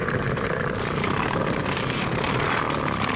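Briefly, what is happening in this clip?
Skateboard tricks: a few sharp clacks and smacks of the board popping and landing on concrete, with lighter rolling in between. After a short cut, skateboard wheels roll over brick pavers, a steady, loud rumble.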